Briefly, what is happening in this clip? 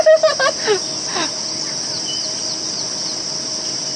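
Steady high-pitched drone of an insect chorus, unbroken throughout.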